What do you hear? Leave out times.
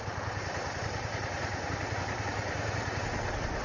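Honda VTR250's V-twin engine running steadily as the motorcycle rides along, with road and wind noise.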